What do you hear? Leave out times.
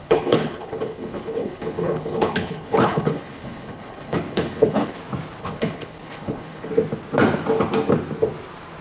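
Irregular metallic clicks and knocks of a wiper-arm puller being fitted and worked on a windshield wiper arm.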